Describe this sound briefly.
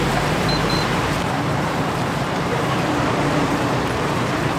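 Whole chickens deep-frying in a vat of hot oil: a steady sizzle.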